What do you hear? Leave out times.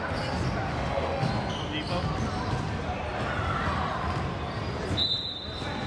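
Basketball game play in a gym: a ball dribbling on a hardwood court amid the knocks and footfalls of players, with voices calling out, reverberant in the large hall.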